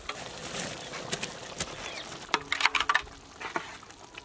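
Grated Parmesan cheese pattering into a large pot of creamy sauce, then a metal skimmer stirring in the pot, with scattered light clicks.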